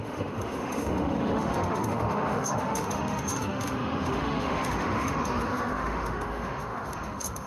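A vehicle passing by: a rushing noise that swells over a couple of seconds, then slowly fades away.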